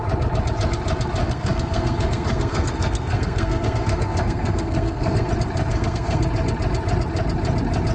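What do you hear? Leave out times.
Boat's outboard motor running steadily.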